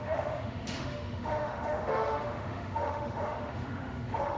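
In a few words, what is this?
dog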